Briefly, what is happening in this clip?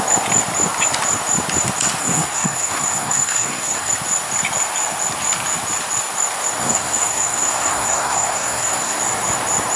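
Insects chirping steadily outdoors in a high, rapid, evenly pulsing rhythm, over the soft thuds of a horse's hooves cantering on arena sand.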